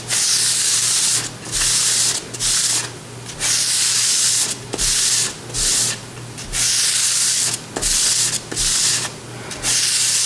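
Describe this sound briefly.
A cloth wiping back and forth across a bamboo cutting board, spreading mineral oil into the wood.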